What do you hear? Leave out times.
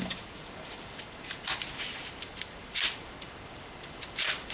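Hands handling packaging and parts while unboxing.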